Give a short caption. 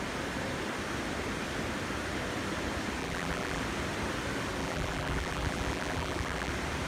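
Steady, loud rushing noise, even throughout, with no separate splashes or footsteps standing out.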